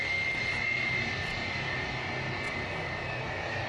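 Military jet engines running at low power as the fighters taxi on the runway: a steady high whine over a rush of engine noise, dropping slightly in pitch about halfway through.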